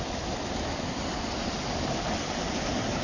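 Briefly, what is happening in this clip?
Park fountain.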